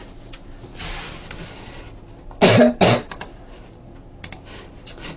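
A man coughs twice in quick succession a little under three seconds in, followed by a few light clicks.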